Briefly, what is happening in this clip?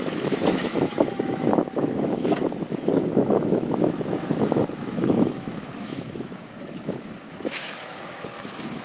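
Land Rover Discovery 5 crawling slowly off-road over a muddy, leaf-covered slope, its engine running low, with steady crackling and crunching of dry leaves and twigs.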